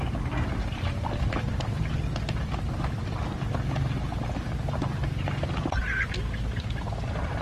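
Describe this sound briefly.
Domestic ducks feeding from a basket of chopped water morning glory porridge: many quick clicks of bills dabbling in the wet mash, with a few short quacks.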